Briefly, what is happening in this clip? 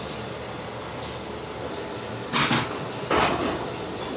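Working kitchen background: a steady equipment hum with scattered knocks and clatter.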